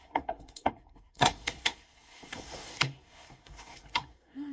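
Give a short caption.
Thin plastic clamshell strawberry containers being handled and pried open, crackling and clicking.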